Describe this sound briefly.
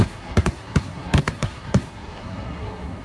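Fireworks display with aerial shells bursting and crackers going off in rapid, irregular bangs.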